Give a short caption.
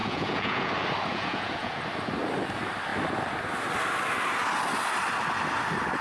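A Bombardier Dash 8 Q400's twin turboprop engines run as the airliner rolls along the runway, with a dense propeller and turbine sound that swells and fades as the aircraft moves.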